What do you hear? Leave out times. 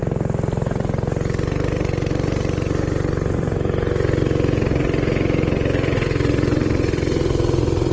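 Realtree RT200 minibike's 196cc single-cylinder four-stroke engine, fitted with a custom exhaust and with its governor disabled, running as the bike is ridden.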